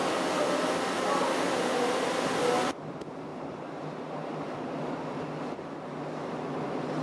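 A loud, steady rushing noise cuts off abruptly about two and a half seconds in. It leaves a quieter rushing noise with a steady low hum.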